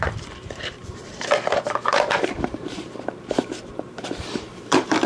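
Plastic dishes of a Light My Fire camp meal kit clicking and clattering as they are handled and nested together, in short clusters about one and a half seconds in and again near the end.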